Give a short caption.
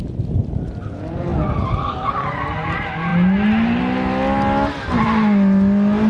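Honda Civic hatchback's four-cylinder engine revved hard, its pitch climbing sharply several times and dropping back as the throttle is worked, with tyres squealing on the tarmac.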